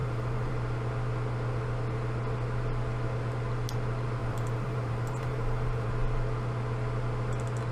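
A few sharp computer mouse clicks, the loudest about halfway through, over a steady low hum.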